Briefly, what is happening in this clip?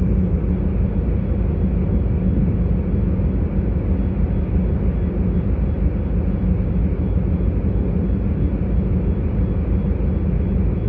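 Steady low drone of a ferry's engines under way, with the rush of water churning along the hull.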